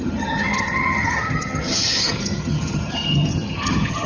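A faint, drawn-out animal call with a wavering pitch, lasting about a second and a half, followed about two seconds in by a brief rustle.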